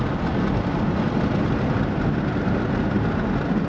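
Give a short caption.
Steady rumble of road and wind noise inside the cabin of a moving Honda car.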